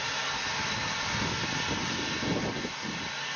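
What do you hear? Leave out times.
Steady hiss of steam escaping from a standing SECR H-class 0-4-4 tank locomotive.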